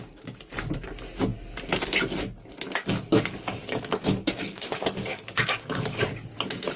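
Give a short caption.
Thick green slime being poked, stretched and kneaded by hand, giving off rapid crackles and pops from the air pockets trapped in it, with soft squelches underneath. The popping is dense for most of the time.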